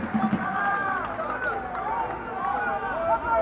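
Several voices shouting and calling at once across an outdoor football pitch during play, raised and high-pitched, overlapping throughout.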